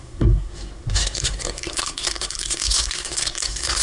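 A soft thump, then a foil trading-card pack being torn open and crinkled in the hands, a dense crackle from about a second in.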